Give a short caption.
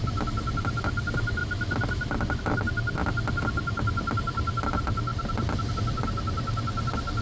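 Glider variometer beeping rapidly at a high pitch, its tone edging higher at moments: the sign of a strong climb in a thermal core. Under it is the steady low rush of air over the cockpit, with scattered sharp clicks.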